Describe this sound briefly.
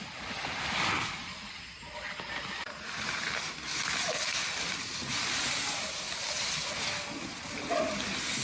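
Rustling of leafy vegetation as cut stalks are carried through tall weeds, over a steady high hiss.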